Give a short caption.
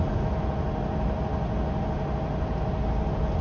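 Scania L94UB bus's rear-mounted 9-litre five-cylinder diesel and driveline running, heard from inside the passenger saloon.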